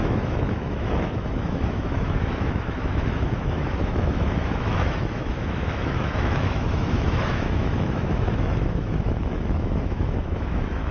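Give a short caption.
Wind and road noise from riding at speed.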